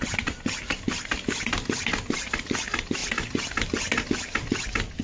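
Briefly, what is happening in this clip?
Hand floor pump worked in quick, even strokes, pushing air into a wheelbarrow's pneumatic tyre.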